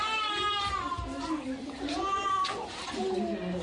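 A baby or toddler crying: several drawn-out wailing cries, the first one long and slowly falling in pitch.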